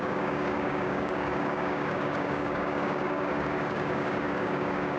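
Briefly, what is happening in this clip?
Kolb ultralight aircraft's pusher engine and propeller running at a steady drone in level flight.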